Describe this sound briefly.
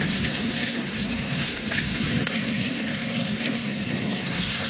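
White tofu cubes frying in hot oil in a wok: a steady, loud sizzle that flares up briefly several times as more cubes are dropped in. A steady low hum runs underneath.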